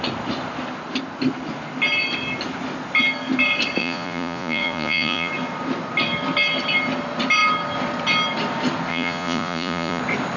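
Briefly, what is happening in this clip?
A Baldwin 2-6-6-2T Mallet steam locomotive, Skookum, pulling out with a passenger train: steady steam hiss and working noise.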